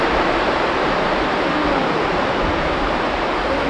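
Steady rush of surf breaking on the beach, an even wash of noise with no pauses.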